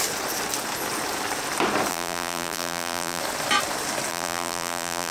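Sauce for vegetable Hakka noodles sizzling in a pan with a steady frying hiss. Two short clicks come about two and four seconds in.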